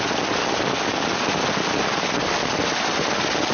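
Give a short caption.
Very heavy downpour of rain falling on pavement and soil, a dense steady hiss, mixed with stormwater runoff gushing through a channel into a mulch basin.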